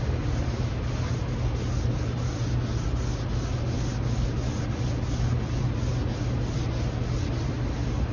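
Foam applicator pad rubbing paste finishing wax into a wooden cabinet top: soft, faint swishing strokes, about two to three a second.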